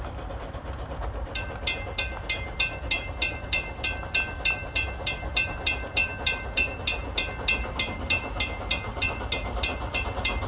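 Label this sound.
crossing bell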